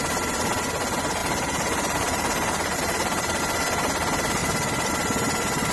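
Steady helicopter engine and wind noise in flight: an even rushing hiss with a faint high whine.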